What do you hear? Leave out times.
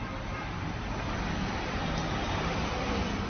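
Road traffic noise.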